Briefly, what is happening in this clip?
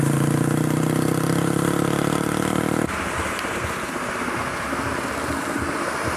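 Motorcycle engine running close by at a steady pitch as it pulls away.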